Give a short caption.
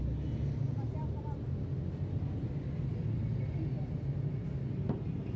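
Steady roadside traffic noise, with motor vehicles running by and people talking in the background.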